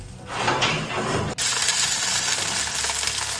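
Chicken roasting on a tray in a wood-burning stove's oven, sizzling with a steady hiss and light crackle. The sound starts suddenly about a second in.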